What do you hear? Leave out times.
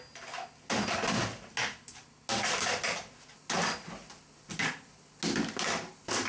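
Irregular knocking, clicking and rustling as paper scraps and small objects are picked up off a wooden floor and dropped into a canister.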